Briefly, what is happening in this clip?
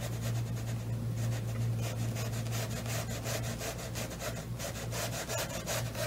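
Small watercolour brush stroking and dabbing on paper: faint, quick scratchy strokes, many in a row, over a steady low hum.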